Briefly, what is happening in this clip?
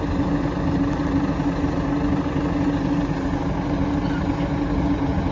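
Volvo FM12 truck's D12 straight-six diesel engine running steadily, powering the hydraulics of its Hiab 220C loader crane as the boom unfolds and extends.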